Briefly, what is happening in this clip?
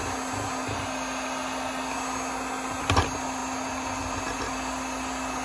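Handheld electric heat gun running: its fan blowing steadily with a constant hum.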